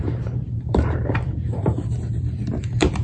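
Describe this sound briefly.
Cardboard toy box being handled and its top flap worked open: scattered light scrapes and taps of fingers on cardboard.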